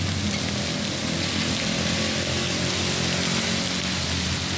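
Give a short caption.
Heavy rain pouring steadily onto a road and pavement.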